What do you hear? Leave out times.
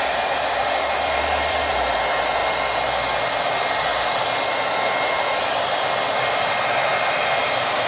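Handheld hair dryer running steadily on its cool setting, blowing air over wet acrylic paint on a canvas.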